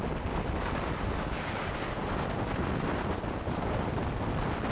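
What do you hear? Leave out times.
Wind rushing over a motorcycle rider's helmet-mounted camera at road speed, a dense steady roar.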